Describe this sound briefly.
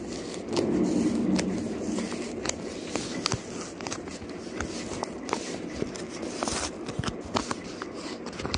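Debit card packaging being handled and worked open by hand: irregular clicks, scrapes and rustles of card and plastic.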